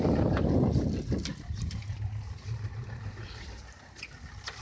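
Fishing boat's engine running with a steady low hum, with water sloshing against the hull. Wind buffets the microphone hard for the first second or so, and a few light ticks come later.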